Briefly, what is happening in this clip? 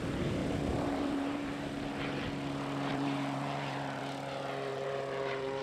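Single-engine propeller airplane flying past low overhead and climbing away.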